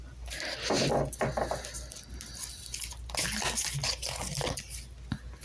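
Tarot deck being handled: soft, irregular rustles and clicks of cards as one is drawn from the deck and laid on the spread.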